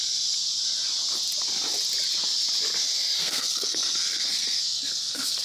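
Steady high-pitched chorus of insects, swelling a little near the middle, with a few faint scattered clicks and taps.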